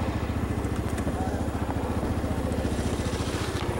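Yamaha Grizzly ATV's single-cylinder four-stroke engine running steadily at low revs, an even low putter with no revving, with a couple of faint clicks.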